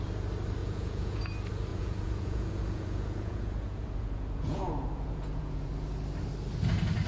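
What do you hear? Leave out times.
A vehicle engine idling with a steady low drone, with a few sharp metallic clinks from tools at a truck's dismantled front wheel hub and brake caliper.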